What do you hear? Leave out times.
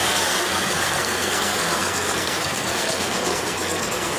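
Live-steam G-scale Accucraft C-19 locomotive passing close by with its train: a steady hiss of steam with rapid, even exhaust beats and wheels rolling on the rails.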